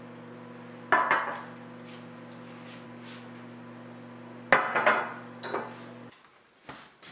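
Things being handled and set down on a glass tabletop: a rustle and knock about half a second in, then a sharp knock of a glass bottle put down, with paper wrappers rustling, about four and a half seconds in, and a few light clicks near the end. A steady low hum underneath cuts off abruptly about six seconds in.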